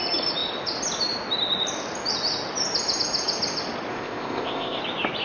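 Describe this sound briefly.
Songbirds singing.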